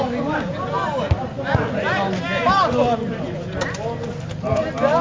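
Several voices of players and onlookers talking and calling out over each other, with a couple of sharp knocks about one and a half seconds in.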